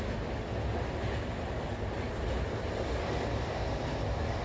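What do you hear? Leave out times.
Steady running rumble of a passenger train moving at speed on the rails, heard from inside the carriage.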